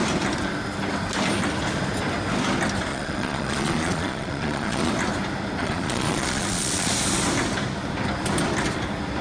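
Automatic cartoning machine running, a steady mechanical clatter that pulses about once every second with sharp clicks. A burst of hissing air comes about two-thirds of the way through.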